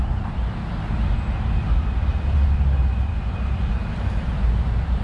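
City street traffic: a steady low rumble of motor vehicles, buses and trucks, with general street noise over it.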